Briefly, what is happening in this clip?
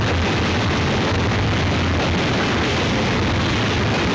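Union Pacific double-stack container train rolling past close by: a loud, steady rush of wheel and rail noise.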